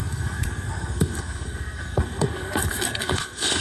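Scattered light knocks over a low background noise, then one sharp crack about three and a half seconds in: a cricket bat striking the ball.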